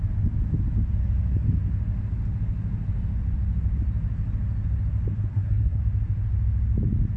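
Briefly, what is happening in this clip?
Narrowboat diesel engine running steadily under way, a low continuous rumble.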